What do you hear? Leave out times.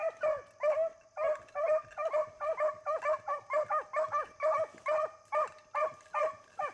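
A pair of beagles baying in full cry while running a rabbit's scent trail.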